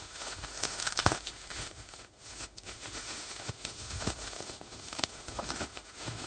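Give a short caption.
Clear plastic wrapping crinkling and tearing as it is pulled open by hand around a small figure part.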